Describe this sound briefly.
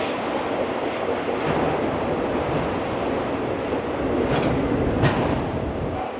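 Freight train cars rolling past on the track: a steady, loud rumble of wheels on rail.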